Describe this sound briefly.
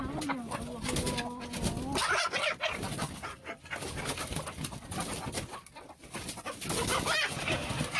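Chickens clucking and squawking in alarm while one of them is being chased and grabbed, with rustling and knocking in the coop.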